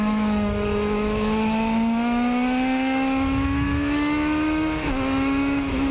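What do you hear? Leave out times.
Kawasaki Z1000's inline-four engine heard onboard at circuit pace, its pitch climbing under throttle and sinking back several times as the bike accelerates along straights and slows for corners, over a steady rush of wind noise.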